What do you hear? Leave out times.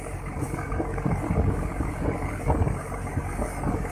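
A fishing boat's engine running under way, with rough, gusting noise of wind buffeting the microphone and water rushing past the hull.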